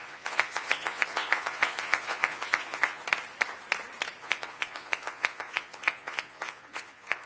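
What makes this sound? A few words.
applause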